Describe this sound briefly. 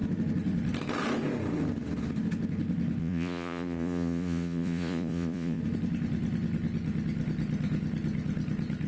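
2003 Honda Shadow Sabre 1100's V-twin running through a full Dubb aftermarket exhaust, jetted to match.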